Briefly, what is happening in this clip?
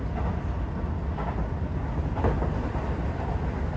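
Tokyo Metro 18000 series electric train running at speed, heard from inside the driver's cab: a steady rumble with wheels clicking over rail joints.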